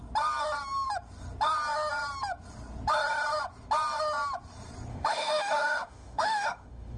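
Yellow rubber chicken squeeze toy squawking, about eight squawks in a row, each under a second, the last one short.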